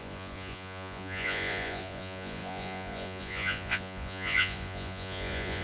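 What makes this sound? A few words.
bird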